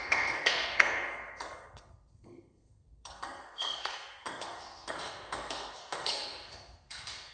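Table tennis rally: the celluloid ball clicking in quick succession off the paddles and table, ringing in a large echoing hall. One rally stops about one and a half seconds in, and after a short pause another runs until near the end.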